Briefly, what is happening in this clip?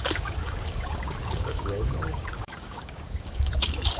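Canoe being paddled through still water: repeated paddle strokes and water sounds over a steady low rumble.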